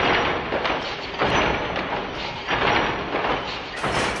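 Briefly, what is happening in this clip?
Power loom weaving.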